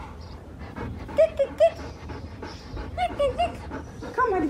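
Bernese Mountain Dog whining: short high-pitched whines in two quick clusters, then a longer whine that falls in pitch near the end.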